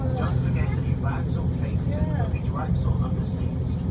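Steady low rumble inside the carriage of a TransPennine Express diesel train as it runs slowly into a station, with a voice talking over it.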